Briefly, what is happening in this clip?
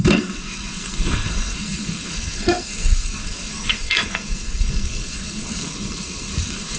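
Food frying and sizzling in a pan over a fire, a steady hiss.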